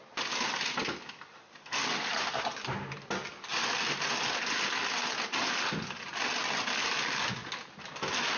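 A thin plastic bag crinkling and rustling in long uneven bursts as it is handled and potatoes are taken out of it; the sound cuts off suddenly at the end.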